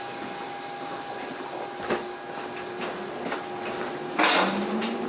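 Toyohashi Railway 1800-series electric train standing with a steady hum and a few clicks, then a sudden burst of air hiss about three-quarters of the way in. Right after, the traction motors start with a rising whine as the train begins to pull away.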